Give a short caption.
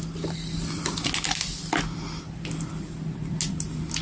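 Scattered clicks, taps and rustling of small objects being handled close to the microphone.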